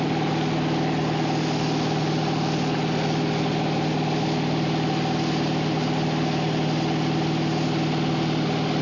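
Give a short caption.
The towing boat's engine running steadily at cruising speed, a constant drone, over the rush of the churning wake.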